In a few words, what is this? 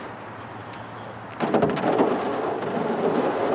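truck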